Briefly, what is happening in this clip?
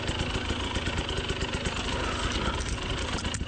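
Husqvarna TE 250i two-stroke enduro motorcycle engine running steadily at low revs, with a fast, even pulsing and no big revving.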